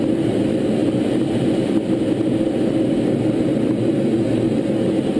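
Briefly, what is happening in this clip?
Steady in-flight drone of a T-38 Talon twin-jet trainer, engine and rushing-air noise picked up by a camera on board, with a low hum running through it and no change in level.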